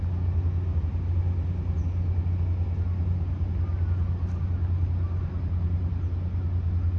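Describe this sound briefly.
A steady low engine drone.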